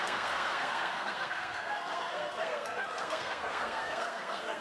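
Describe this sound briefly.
Live theatre audience laughing hard at a punchline.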